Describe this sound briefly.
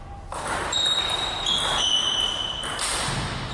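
Table tennis balls clicking off bats and the table in quick, irregular short pings, over a steady background of voices.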